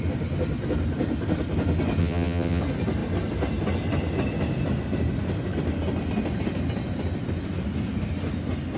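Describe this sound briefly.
Freight cars rolling past on the nearest track: a steady rumble of steel wheels on rail with rapid clickety-clack as the wheelsets cross rail joints, swelling louder a few times.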